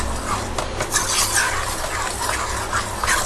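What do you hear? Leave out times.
A metal spoon stirs thin rice-flour batter round a bowl, a continuous wet scraping as the batter is mixed to the right thickness.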